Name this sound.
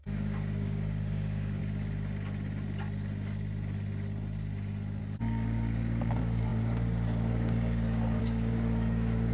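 skid steer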